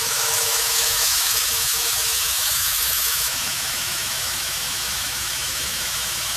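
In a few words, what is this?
frying chicken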